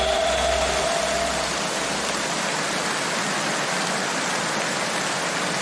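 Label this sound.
noise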